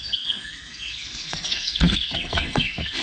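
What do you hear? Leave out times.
Songbirds singing and chirping along the riverbank.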